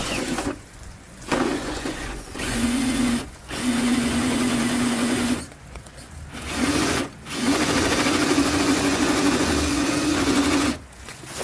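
Associated Element Trailrunner RC crawler's electric motor and drivetrain whirring in short bursts of throttle. There are about six stops and starts, and the longest run lasts about three seconds.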